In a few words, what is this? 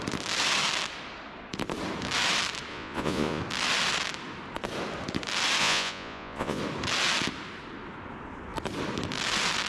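firework cake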